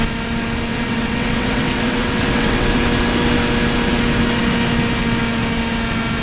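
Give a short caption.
Electric motor and propeller of an AXN Floater RC foam plane running steadily at high throttle, a constant high whine with many overtones, with air rushing past the onboard keychain camera's microphone.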